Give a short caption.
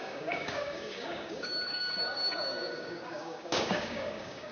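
Boxing gym during sparring: background voices in a large echoing room, with scattered thuds of gloved punches and footfalls on the ring canvas.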